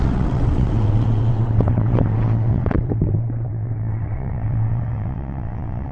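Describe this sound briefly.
Road traffic passing close.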